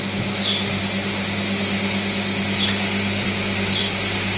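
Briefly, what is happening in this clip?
Felt-tip marker squeaking on paper in short colouring strokes.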